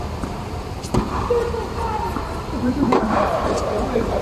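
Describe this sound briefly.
Tennis balls being struck by a racket during ball-machine practice.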